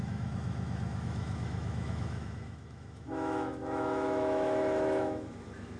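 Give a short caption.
Union Pacific freight train's diesel locomotives passing close by with a deep engine and rail rumble.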